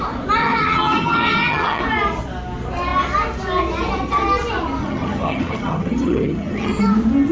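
Visitors talking, with a young child's high voice loudest about half a second in and a man's voice near the end.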